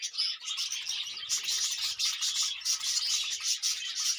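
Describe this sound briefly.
A flock of budgerigars chattering and chirping without a break, many small calls overlapping.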